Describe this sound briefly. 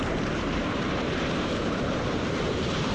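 Ocean surf and rushing water close against a GoPro microphone.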